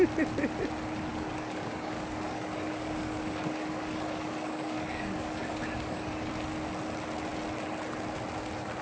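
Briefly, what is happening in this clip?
Steady rush and splash of water from a splash pad's spray jets and falling water, over a constant low hum.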